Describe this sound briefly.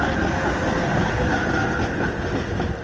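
Two coupled Stuttgart GT4 articulated trams passing close by, their wheels rumbling over the rails with a faint whine.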